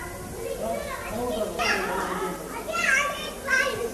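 Voices talking, with high-pitched children's voices among them.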